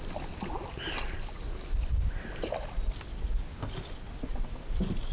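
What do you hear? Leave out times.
Steady high-pitched insect chorus with an even pulsing, from the mangroves, with low rumbles and a few faint light splashes from a hooked fish thrashing at the surface.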